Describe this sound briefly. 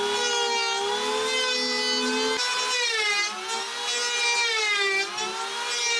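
Handheld electric power tool running in one long burst with a high, steady whine.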